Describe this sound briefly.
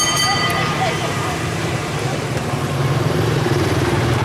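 Dense motorbike and scooter street traffic.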